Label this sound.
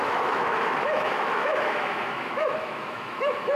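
dog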